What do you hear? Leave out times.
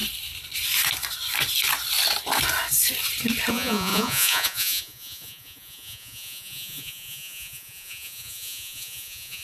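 Sticker sheets and paper planner pages crinkling and rustling as stickers are peeled off their backing and pressed down by hand, in clusters of small crackles and clicks.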